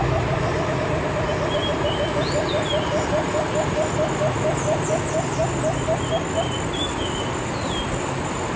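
Forest wildlife calling: a long, even run of short, slightly upward-flicking mid-pitched notes, about four a second for some six seconds, with scattered higher bird chirps over a low steady rumble.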